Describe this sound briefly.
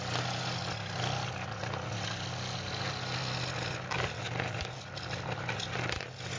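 Scroll saw running and cutting thin walnut: a steady motor hum under the even rasp of the blade in the wood.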